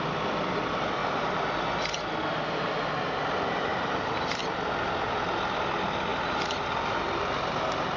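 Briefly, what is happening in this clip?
Heavy recovery truck's diesel engine running steadily as it pulls slowly away, towing a trolleybus. A few faint short clicks come through at intervals.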